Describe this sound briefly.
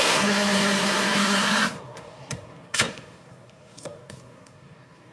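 Small portable battery-powered blender running with a steady whirr.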